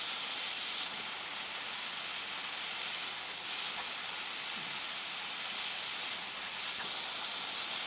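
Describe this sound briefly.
Steady, loud hiss from a 2 kW IPG fiber laser cutting machine.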